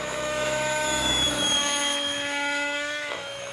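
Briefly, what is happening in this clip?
Radio-controlled model helicopter in flight: a steady high whine from the motor and rotor that swells and fades and slides up and down in pitch as it manoeuvres.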